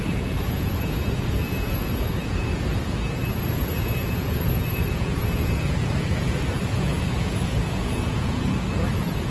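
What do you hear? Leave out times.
Busy city road traffic: a steady mix of passing cars and engines, with indistinct voices of people nearby.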